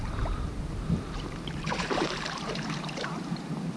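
Wind rumbling on the microphone, then a short splash about two seconds in and lighter water sloshing: a hooked fish thrashing at the surface beside a kayak.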